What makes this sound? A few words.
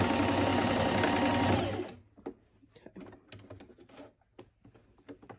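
sewing machine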